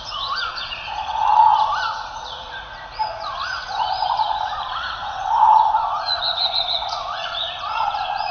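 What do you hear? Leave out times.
Several birds calling over one another.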